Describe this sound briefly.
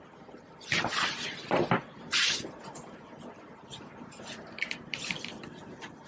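Chinese ink brush being worked.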